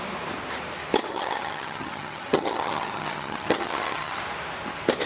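Tennis balls struck with rackets in a rally, five sharp hits about one every second and a half, with a short echo inside an inflated tennis dome.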